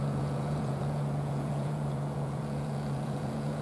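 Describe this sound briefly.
A steady engine drone at a constant pitch and level, with a low hum and several fainter overtones.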